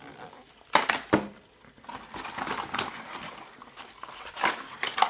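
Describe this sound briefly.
Paper packaging and a fold-out instruction leaflet rustling and crinkling as they are handled. The rustling comes in irregular bursts, mixed with light clicks and taps, and pauses briefly a few times.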